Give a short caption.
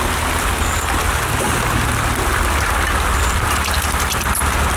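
Outdoor ambience: a steady low rumble of wind on the microphone with a light crackling patter, and scattered sharp clicks and taps as hands work the tyre trap, its metal lid and the wicker basket.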